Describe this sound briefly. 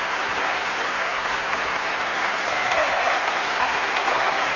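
Large concert audience applauding, a dense, steady clapping that begins as the orchestra's final chord stops and eases off slightly over the half minute.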